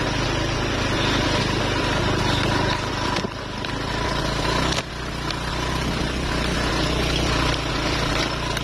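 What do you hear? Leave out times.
Motorcycle engine running steadily under way on a rough dirt track.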